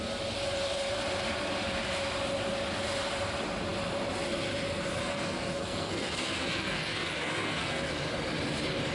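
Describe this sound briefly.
Airbus A321neo's twin Pratt & Whitney geared turbofan engines running at low power as the airliner rolls along the ground.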